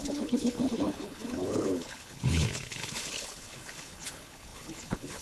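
Cape buffalo and spotted hyenas calling: wavering, bleat-like calls, and a short low grunt about two and a half seconds in.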